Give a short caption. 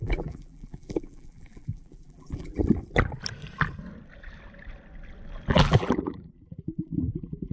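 Underwater sound picked up by a camera in its waterproof housing: an uneven low rumble of water moving against it, with scattered sharp clicks and knocks.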